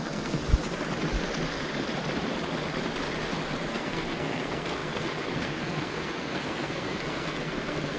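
A shallow woodland stream rushing steadily over rocks and a small cascade, with a single brief knock just under half a second in.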